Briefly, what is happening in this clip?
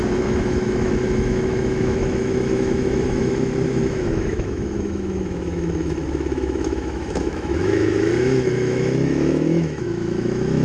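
Honda CRF250 dirt bike's single-cylinder four-stroke engine running while riding. The note holds steady.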